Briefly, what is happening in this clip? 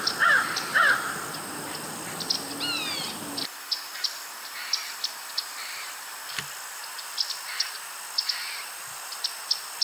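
Wild birds calling.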